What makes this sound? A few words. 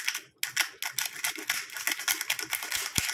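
pepper grinder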